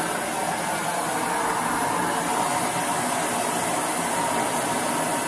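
Steady rushing noise of a running heat gun's blower and a propane-fired melting furnace while molten babbitt is poured into a steam engine's crankshaft bearing.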